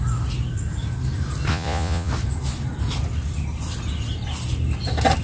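Outdoor ambience: faint bird calls over a low steady rumble, with a few soft clicks and taps, the clearest near the end.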